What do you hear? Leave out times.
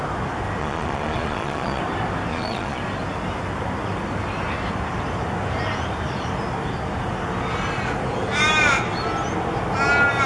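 A crow cawing.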